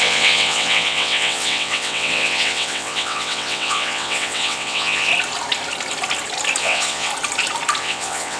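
Crane urinal flushing: water from the flush valve rushes and swirls around the bowl and down the drain, slowly tapering off.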